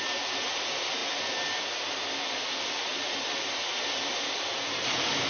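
Dyson hair dryer running steadily: an even rush of blown air with a faint high whine from its motor.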